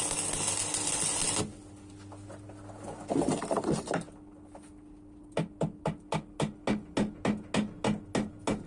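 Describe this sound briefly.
Stick (shielded metal arc) welding. A few sharp taps come first as the electrode is tapped against the steel.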